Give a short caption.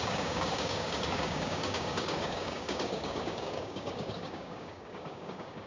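A JR Shikoku 2700 series diesel limited express passing.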